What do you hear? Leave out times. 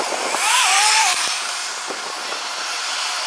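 Outdoor ambience with distant traffic, played back sped up: a steady hiss with scattered faint ticks.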